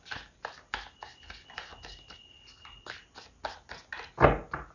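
Tarot cards being shuffled and handled: a quick run of soft clicks and flicks as the deck is worked, with one louder knock about four and a half seconds in.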